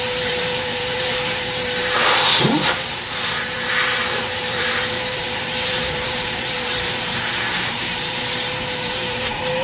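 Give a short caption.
A vacuum running steadily with a constant whine as its hose is drawn over freshly clipped hair to suck up the cut hair, with a couple of brief louder rushes as the nozzle shifts against the head.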